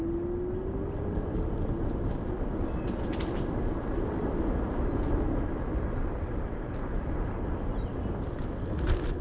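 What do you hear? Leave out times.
Ninebot Max G30P electric scooter riding along a paved path: a steady low rumble of wind and tyres, with the hub motor's faint whine falling and rising with speed. A few sharp knocks from bumps.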